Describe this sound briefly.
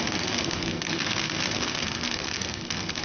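Hot Rocket "Eat My Dust" ground firework spraying flame and sparks.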